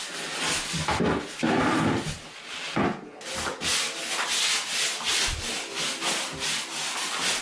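Brush scrubbing SBR sealer onto a cement backer board floor: repeated rough brushing strokes, loudest about a second in, with lighter strokes through the rest.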